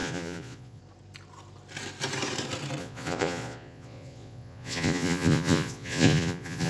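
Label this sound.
frost scraping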